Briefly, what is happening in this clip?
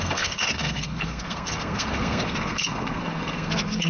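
Light clinks and knocks of an aluminium motorcycle crankcase half and small parts being handled and set down, a few scattered sharp clicks, over a faint low hum.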